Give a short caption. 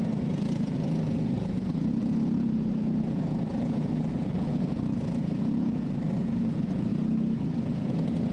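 Small winged dirt-track racing car engines running steadily at low revs while the cars roll slowly in line.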